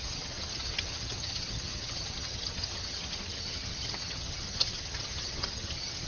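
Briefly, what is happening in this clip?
Light rain in woodland, heard through a trail camera's microphone: a steady high hiss with many faint scattered ticks of drops.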